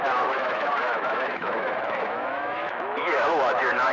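CB radio receiver audio: a garbled, unintelligible voice transmission over steady static, the thin, band-limited sound of a distant skip signal on the 27 MHz citizens band.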